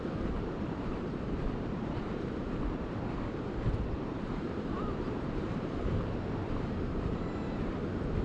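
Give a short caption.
Wind buffeting the microphone over the wash of sea surf: a steady noise, heaviest in the low end, that flutters in loudness.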